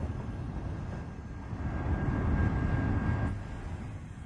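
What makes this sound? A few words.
freight train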